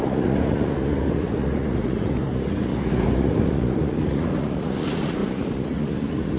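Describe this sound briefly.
Surf breaking and washing up the beach in a heavy swell, with wind buffeting the microphone; the rush swells and eases as each wave comes in.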